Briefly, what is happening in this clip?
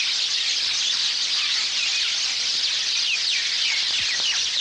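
A large flock of birds chirping at once: a dense chatter of many short, high, falling chirps overlapping without pause.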